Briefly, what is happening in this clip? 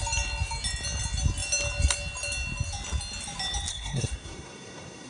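Many cowbells on grazing livestock clanking and ringing irregularly, several pitches overlapping, over a low rumble of wind on the microphone.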